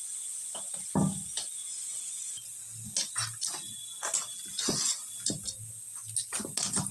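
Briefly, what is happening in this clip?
Hand mixing and kneading wheat-flour dough in a stainless steel bowl: scattered soft clicks and taps of hand and dough against the bowl.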